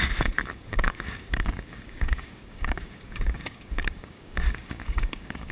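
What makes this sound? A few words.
footsteps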